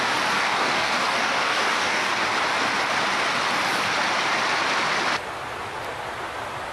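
Steady rush of a river flowing past. A little over halfway through it switches abruptly to a quieter, duller rush.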